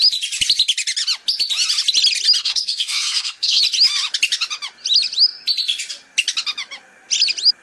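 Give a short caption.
Whistling-duck lure call: many high whistled calls, packed closely together.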